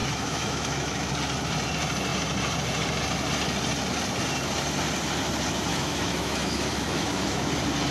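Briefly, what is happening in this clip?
Massey Ferguson MF 186 combine harvester running under load while cutting and threshing wheat.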